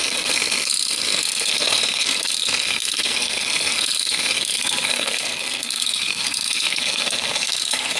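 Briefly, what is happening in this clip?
The clockwork mechanism of a 1960s Alps wind-up bear toy running: a steady whirr of the spring motor and gears, with quick, repeated clicking. The toy is working as it should.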